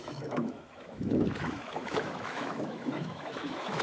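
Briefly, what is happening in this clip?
Wind gusting on the microphone aboard a small boat at sea, an uneven rushing with irregular low thumps.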